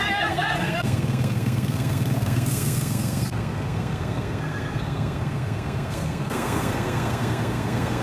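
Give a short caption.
Truck engines idling in stalled traffic: a steady low hum that shifts at each cut.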